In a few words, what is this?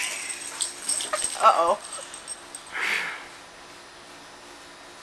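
dog splashing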